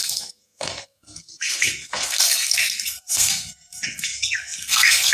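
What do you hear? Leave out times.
Young ducks splashing and paddling in a plastic tub of water.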